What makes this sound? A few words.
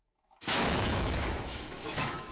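tire explosion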